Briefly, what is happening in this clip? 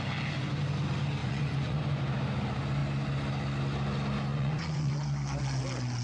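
Piston aero engines of WWII propeller fighters running as they taxi, a steady, loud drone.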